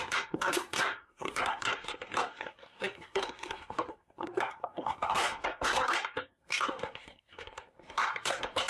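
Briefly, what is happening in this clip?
A metal can being crumpled and crushed by hand, recorded binaurally.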